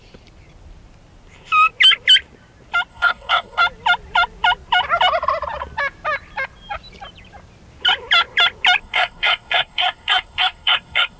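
Turkey calling: a few loud notes about one and a half seconds in, then two long runs of evenly spaced calls, about four or five a second, with a short break in the middle.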